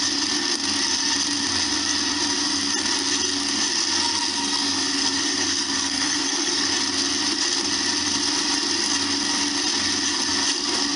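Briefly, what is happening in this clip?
1952 Allis-Chalmers WD tractor's four-cylinder engine running steadily under load while its two-row mounted corn picker works through standing corn, slightly sped up.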